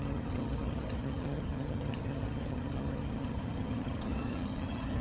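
Steady low hum with hiss underneath, a constant background drone with no distinct events apart from a few faint ticks.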